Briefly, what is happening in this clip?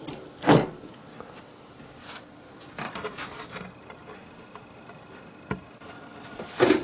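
Handling clicks and knocks from an electric contact grill: a few sharp clicks.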